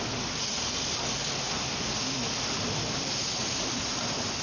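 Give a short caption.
Whole chicken roasting on a grill, its skin and dripping fat sizzling steadily.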